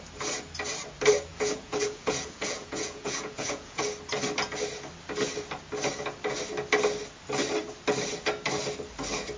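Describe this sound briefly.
A hand rubbing around the inside of a brass shower valve escutcheon plate, in a run of short rubbing strokes.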